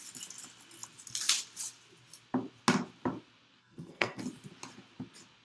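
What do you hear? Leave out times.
Cardboard and paper packaging handled by hand: a paper sleeve slid off a small cardboard puck box and the box turned over and set down. The sound is a string of irregular knocks, taps and scrapes.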